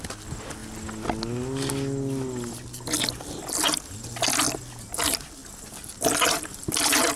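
A cow moos twice: a long low call near the start and a shorter one around the middle. From about two and a half seconds in, short hissing squirts of milk from hand-milking come every half second to a second.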